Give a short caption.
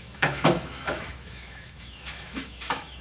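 Plates, a metal pot and a serving utensil clinking and knocking as food is dished out: a handful of separate clatters.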